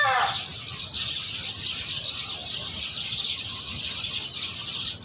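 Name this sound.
rooster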